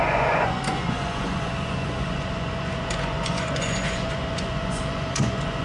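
ICOM IC-7100 transceiver's receiver hiss cuts off suddenly under half a second in. A steady whistle tone follows, drops slightly in pitch and then holds. Small clicks from handling the rig and its cables, with one sharp click near the end.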